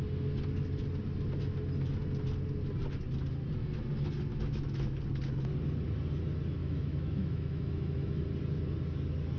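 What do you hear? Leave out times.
Tractor engine running steadily, heard from inside the cab, its low drone shifting slightly in pitch now and then. Faint scattered clicks sound over it.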